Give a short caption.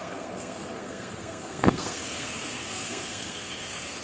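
Oxy-fuel cutting torch hissing steadily as it cuts through the steel frame of a heavy dump truck.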